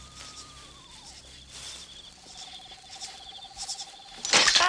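Crickets chirping steadily, with faint long tones beneath, one of them falling. About four and a half seconds in, a sudden loud burst starts a long, falling cry, much louder than everything before it.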